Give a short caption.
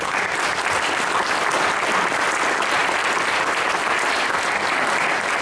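Audience applauding, starting suddenly and holding steady and loud.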